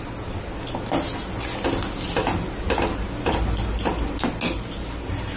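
Steel ladle stirring milky sago payasam in a stainless steel pot, with light, irregular clinks of metal on metal as the ladle scrapes and knocks the pot.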